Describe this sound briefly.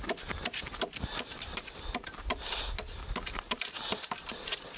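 Hammer striking a steel chisel again and again, chipping bits of embedded rock out of a sawn log.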